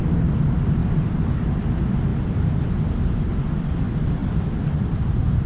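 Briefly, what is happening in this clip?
Wind buffeting the microphone outdoors.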